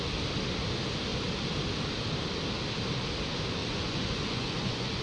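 Steady rushing of a fast white-water mountain river pouring over a rocky bed, heard from above.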